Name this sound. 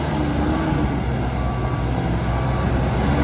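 backhoe loader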